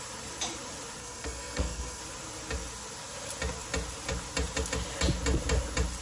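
A paratha cooking on a hot tawa, with a steady low sizzle. Over it comes a run of irregular clicks and light knocks from a spatula turning and pressing it, growing busier from about one and a half seconds in.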